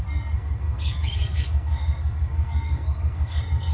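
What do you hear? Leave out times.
Diesel locomotive engine rumbling with a steady throb, growing louder as it comes closer.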